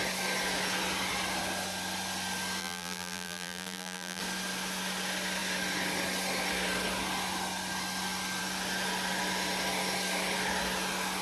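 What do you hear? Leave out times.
Carpet-cleaning extractor running steadily.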